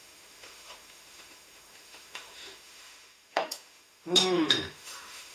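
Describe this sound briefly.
Wooden chopsticks clicking lightly and irregularly against a ceramic rice bowl and plate while eating.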